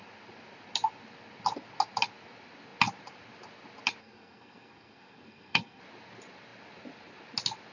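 Computer mouse button clicks: about a dozen short, scattered clicks, some in quick pairs, as the mouse drags and releases on screen.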